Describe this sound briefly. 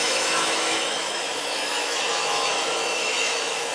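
Electric table saw ripping through a wooden board, under heavy load while running off a portable battery power station.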